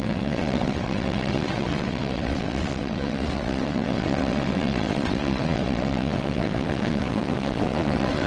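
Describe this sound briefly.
Freight train cars rolling past: a steady rumble of steel wheels on the rails, with the clickety-clack of wheels over rail joints and occasional faint clanks.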